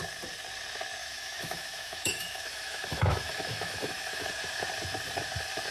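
A spoon stirring coffee in a stainless steel mug, with many light clinks against the side, a sharper metallic clink that rings briefly about two seconds in, and a thump about a second later. A steady hiss runs underneath, from a glass electric kettle heating water.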